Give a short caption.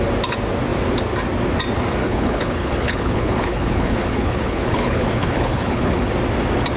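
Light metallic clicks and clinks at irregular intervals as the pump's metal coupling guard is worked loose by hand, over a loud steady drone of background machinery with a faint hum.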